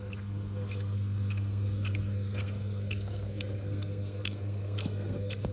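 A cat chewing and biting its food: irregular short clicks, over a steady low hum.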